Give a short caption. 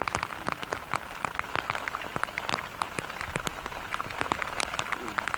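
Scattered raindrops falling close by.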